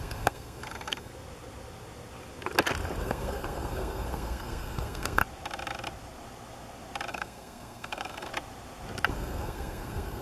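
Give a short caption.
Camcorder handling noise.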